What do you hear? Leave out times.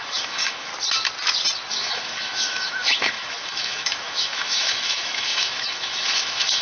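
Rain pattering on the plastic-film roof of a rain-shelter greenhouse: a steady hiss full of irregular drop ticks.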